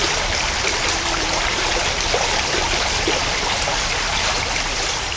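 Small forest river running over a shallow riffle: a steady rushing of water, easing off slightly near the end.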